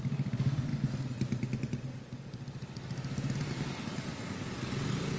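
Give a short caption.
Street traffic: motorcycle and car engines running and passing.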